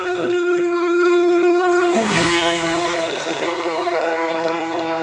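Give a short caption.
Racing superbike engines at full throttle, a high steady engine note.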